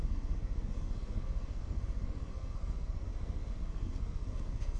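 Steady low rumbling background noise, with a few faint ticks near the end.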